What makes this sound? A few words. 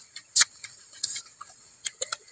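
chewing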